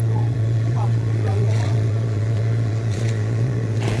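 An engine running steadily with an even low hum, with faint voices in the background.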